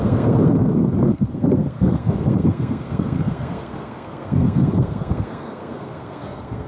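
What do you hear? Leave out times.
Wind buffeting the microphone outdoors, a low rumbling noise that gusts louder and softer.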